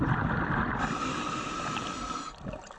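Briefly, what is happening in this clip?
A scuba diver's exhaled bubbles rushing out of the regulator, heard underwater.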